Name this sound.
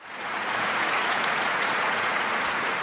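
applause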